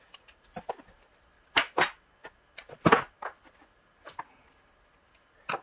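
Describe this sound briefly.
Metal wrenches and the small parts of a pressure washer's unloader valve clinking and knocking as they are handled and worked loose, about a dozen separate clicks with short gaps between.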